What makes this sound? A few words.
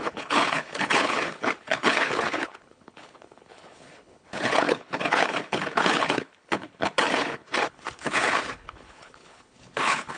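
snow shovel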